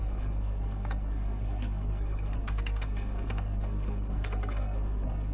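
Computer keyboard: a handful of separate key presses, shortcut keys such as Ctrl, X and Backspace, spaced a second or so apart over a steady low electrical hum.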